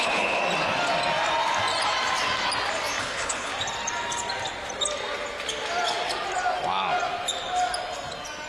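Arena crowd noise after a dunk, dying away gradually, with a basketball bouncing on the hardwood court in short knocks.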